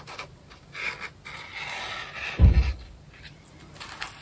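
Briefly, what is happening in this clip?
Black Posca paint marker scratching in short, faint strokes across a textured art-journal page.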